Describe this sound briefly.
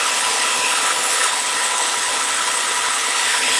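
Bandsaw running with a steady whine, its blade cutting a thick wooden guitar body blank as it is fed along the curved outline.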